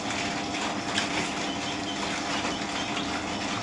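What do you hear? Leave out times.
Close-up eating sounds: chewing and wet mouth noises from rice and chicken curry eaten by hand, with scattered sharp clicks.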